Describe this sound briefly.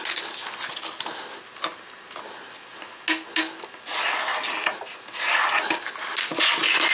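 Tape measure handled on a plywood board: a run of sharp metal clicks and taps from the blade and end hook, with stretches of scratching from a pencil marking the wood.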